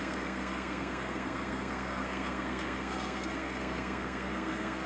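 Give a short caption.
An engine idling steadily.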